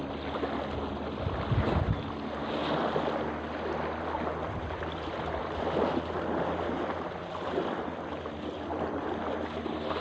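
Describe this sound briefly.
Lake water lapping against a pebble shore and splashing as swimmers wade through the shallows, with wind on the microphone.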